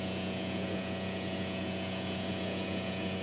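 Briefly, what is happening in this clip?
Electric motor of a cotton candy machine running at a steady speed, spinning the floss head: a constant hum with several steady tones that does not change.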